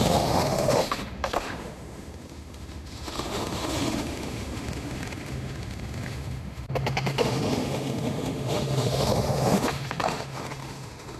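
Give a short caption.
Skateboard wheels rolling over coarse asphalt, the rumble swelling and fading in several waves, with a few sharp clacks of the board striking the ground.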